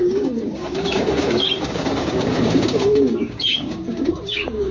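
Domestic pigeons cooing in a loft, several low wavering coos overlapping, with a few high short chirps. About half a second in, a rustling noise rises over the cooing for a couple of seconds.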